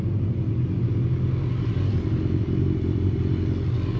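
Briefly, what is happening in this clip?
Motorcycle engine inside a parking garage.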